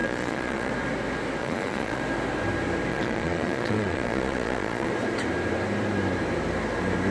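Steady whir and hiss of electric blower fans keeping inflatable Halloween decorations inflated, with a thin steady whine and low hum and a few faint ticks.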